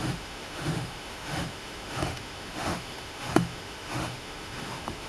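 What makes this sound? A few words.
hide scraper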